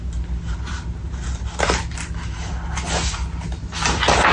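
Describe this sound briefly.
Pages of a large picture book being handled and turned: soft paper rustles.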